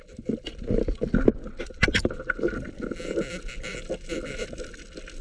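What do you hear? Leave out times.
Underwater noise of water rushing past the microphone, broken by irregular knocks and clicks.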